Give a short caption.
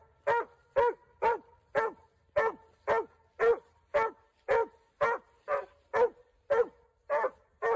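Young hound barking treed at a squirrel up a tree trunk.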